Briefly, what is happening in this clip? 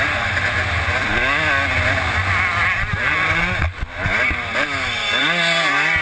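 Suzuki RM250 single-cylinder two-stroke motocross engine at race pace, revving up and falling back over and over as the rider works the throttle and shifts.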